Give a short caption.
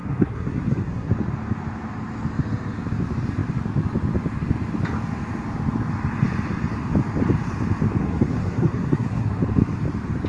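Distant Cat D7R bulldozer's diesel engine running steadily as it works dirt, heard as a faint low hum under gusty wind buffeting the microphone.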